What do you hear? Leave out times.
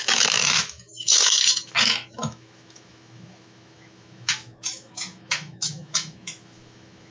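A deck of oracle cards shuffled by hand.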